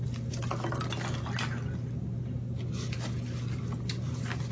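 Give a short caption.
Foam packing peanuts rustling as hands dig through a cardboard box and toss them out.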